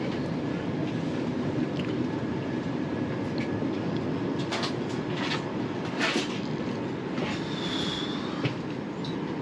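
Steady rumbling cabin noise inside an airliner during boarding, with a few sharp clicks and knocks about four and a half to six and a half seconds in.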